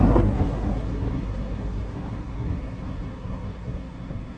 alt reddevitz: geodätischer festpunkt - the city, the country & me: geodetic survey marker
stormy afternoon, wind blowing through the trees, hikers and a car passing by
the city, the country & me: october 3, 2010
Middelhagen, Germany, 3 October 2010